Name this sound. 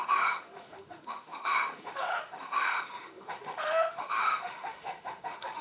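chicken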